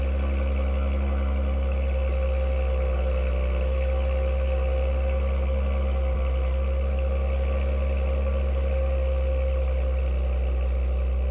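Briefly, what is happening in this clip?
Genesis G70's 3.3-litre twin-turbo V6 idling after a cold start, heard through Ark catless secondary downpipes and a catback exhaust.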